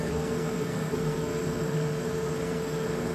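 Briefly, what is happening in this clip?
Laser cutter running with a steady hum while it cuts plywood.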